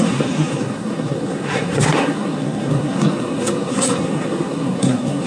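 Hands handling a stack of fidget spinners: about four small, faint clicks and rubs scattered over a quiet room, with a faint steady hum underneath.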